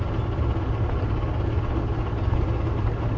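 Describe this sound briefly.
A person chewing a mouthful of steamed dumpling with her mouth closed, with a few faint mouth clicks, over a steady low hum of room noise.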